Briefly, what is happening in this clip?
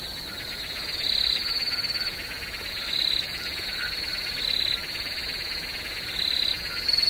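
Night chorus of insects and frogs.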